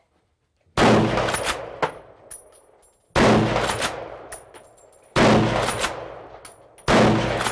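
Blaser R8 straight-pull rifle firing four shots about two seconds apart, each crack fading out in a long echo. Sharp metallic clacks follow each shot as the straight-pull bolt is cycled for the next round.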